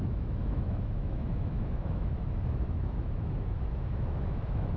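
Wind buffeting the microphone, a steady rumbling noise, with ocean surf washing in behind it.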